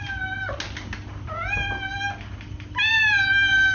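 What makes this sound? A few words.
cat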